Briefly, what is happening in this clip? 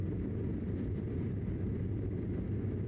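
Steady cabin noise of a jet airliner climbing after takeoff: engines and rushing air, deep and even, with faint steady high whines on top.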